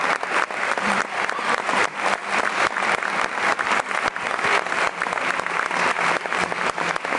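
Audience applauding steadily, with many sharp individual claps close to the microphone.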